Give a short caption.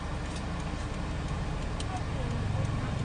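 Steady low engine and road rumble heard from a car driving through street traffic, with indistinct voices in the background.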